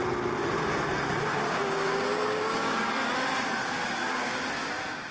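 A pack of racing snowmobiles at full throttle off the start, their engines rising in pitch as they pull away. The sound fades after about three and a half seconds.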